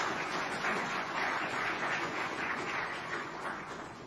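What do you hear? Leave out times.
Congregation applauding.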